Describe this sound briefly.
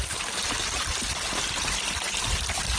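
Mountain stream running: a steady rush of water.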